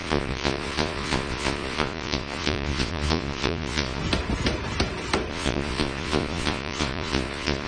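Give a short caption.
Power hammer pounding a red-hot steel bar in forming dies: a rapid, even beat of heavy blows.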